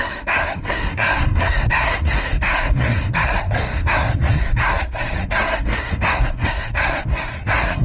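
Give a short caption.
A runner's heavy, rhythmic panting during a hard tempo-pace run.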